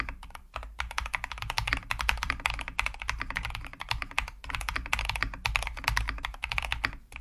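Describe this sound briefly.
Typing test on a tray-mount Keychron V5 mechanical keyboard with Wuque Studios Aurora Clear switches, Keychron Pixel Universe OSA dye-sublimated keycaps, tape and PE foam mods and lubed, Holee-modded stabilizers. A steady, dense run of keystrokes with a couple of brief pauses.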